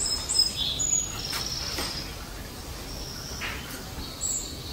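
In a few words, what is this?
bird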